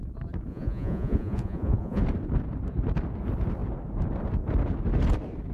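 Wind buffeting the phone's microphone: a loud, steady low rumble.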